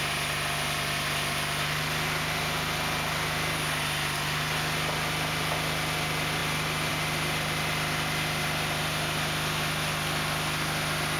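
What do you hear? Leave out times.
Engine of a multi-axle heavy-haul transporter running steadily at slow speed, a constant low drone.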